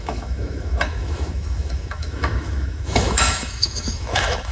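A few light metallic clicks and ticks from pushrods and rocker arms being fitted into a Briggs & Stratton engine's cylinder head, the sharpest click a little over three seconds in.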